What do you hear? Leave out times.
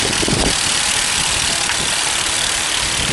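Road bicycle rolling along an asphalt path: a faint steady hiss of tyres and moving air with a low rumble, broken by scattered light clicks and knocks from the bike.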